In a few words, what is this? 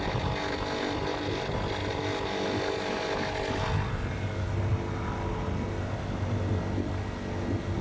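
motorcycle engine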